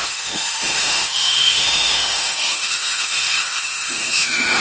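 Saw cutting wood: a steady, rough rasping noise.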